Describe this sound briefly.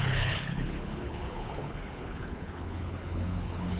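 Road traffic.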